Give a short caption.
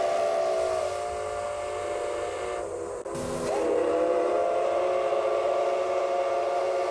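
Steam locomotive's chime whistle blowing two long blasts over a hiss of steam.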